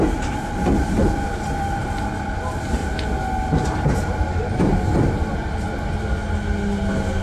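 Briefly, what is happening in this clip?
Inside a moving electric commuter train: a steady low rumble with irregular clacks and knocks of the wheels over the rail joints, and faint steady whining tones over it.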